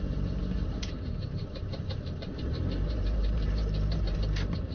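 Sailboat's auxiliary engine running at low revs during a docking under power, with a rapid regular ticking of about six a second. It grows louder and deeper about three seconds in, then drops back near the end; two sharp clicks come about a second in and near the end.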